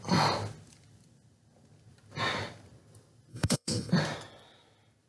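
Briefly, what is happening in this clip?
Wire cutters snipping through a ceiling-fan wire.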